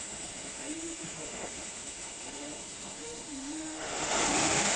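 Water pouring steadily from inlet pipes and splashing into a koi pond. A louder rush of noise swells near the end.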